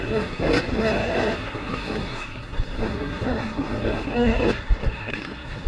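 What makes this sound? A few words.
dirt bike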